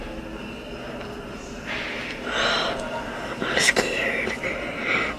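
Soft whispered speech close to the microphone, in a few short breathy phrases.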